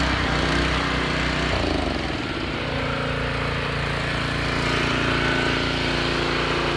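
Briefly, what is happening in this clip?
Two small Honda gas engines (GX200 and GX160) running together, each driving a pressure-washer pump, with a steady loud drone.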